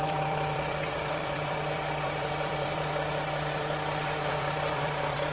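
Flatbed truck's engine idling steadily with a constant low hum; a higher whine in it drops away about half a second in and comes back near the end.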